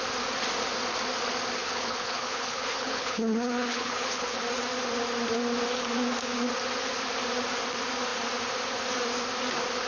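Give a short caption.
A honeybee swarm buzzing: the steady, dense hum of many bees as the clustered swarm is raked off a tree into a hive box.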